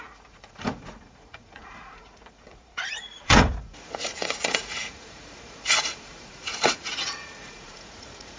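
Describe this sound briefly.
A pizza being loaded on a peel into a gas pizza oven.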